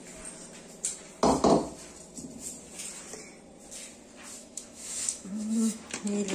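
Metal kitchen utensils clattering and clinking, with two loud knocks close together about one and a half seconds in.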